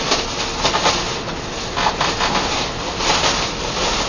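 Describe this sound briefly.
Irregular rustling and scraping of a cardboard box and the papers inside it being handled.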